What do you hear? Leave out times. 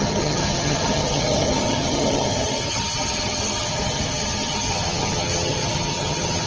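Vertical machining centre running its CNC program, the spindle turning a small end mill that mills the lock-cylinder keyway in a plate, with a steady machine hum and cutting hiss.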